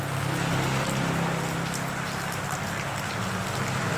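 Steady rain falling, with drops ticking on nearby surfaces, while a motorcycle engine hums past on the wet road.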